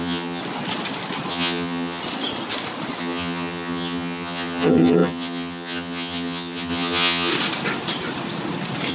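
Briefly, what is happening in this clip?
Paws scuffling and crunching on loose gravel as two dogs, an Australian Shepherd and a German Shepherd, tussle in play.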